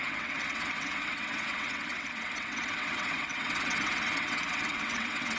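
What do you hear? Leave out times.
Preceptor Ultra Pup ultralight's engine and propeller running steadily in cruise flight, mixed with rushing airflow over the microphone fixed outside on the wing.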